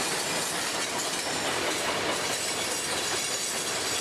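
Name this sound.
freight train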